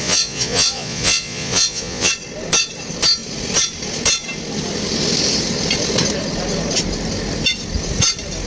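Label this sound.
hammer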